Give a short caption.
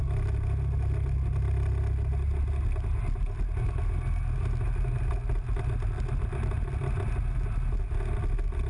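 ATV engine running steadily at riding speed, with a heavy low rumble.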